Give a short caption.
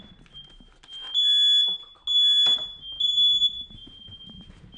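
Smoke alarm sounding: loud, high-pitched beeping in bursts, set off by smoke from paper burned under it with a lighter.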